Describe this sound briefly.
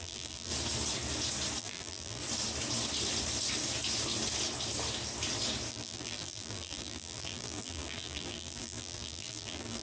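Shower running: a steady spray of water with irregular splashes.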